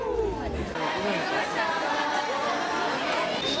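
A women's folk choir's last held note slides down in pitch and dies away about a second in. Crowd chatter and overlapping voices follow.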